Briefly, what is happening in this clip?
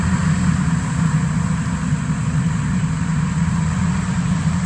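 Mustang MTL325 compact track loader's diesel engine running steadily as it pushes dirt.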